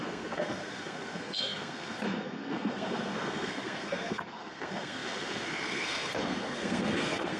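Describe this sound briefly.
Distant fireworks display, sped up to double speed.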